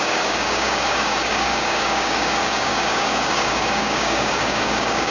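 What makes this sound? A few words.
truck engine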